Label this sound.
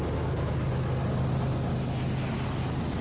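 freight train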